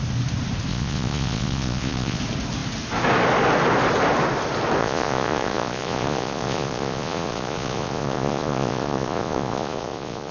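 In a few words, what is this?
thunderstorm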